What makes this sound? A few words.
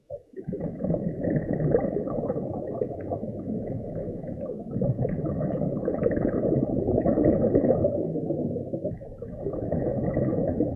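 scuba bubbles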